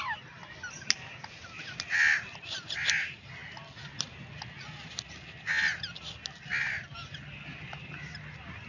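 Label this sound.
parakeet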